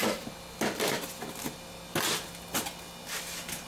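Cardboard specimen box being closed and set down in a chest freezer: a series of short knocks and scrapes of cardboard and plastic, the loudest a little past two seconds in.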